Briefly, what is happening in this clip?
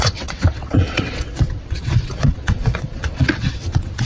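Cloth rubbing ink off a clear acrylic stamp.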